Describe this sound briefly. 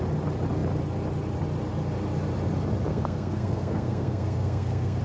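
Engine of an open side-by-side utility vehicle running steadily at road speed, a constant low hum with wind and tyre noise over it.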